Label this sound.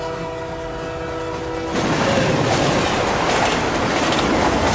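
train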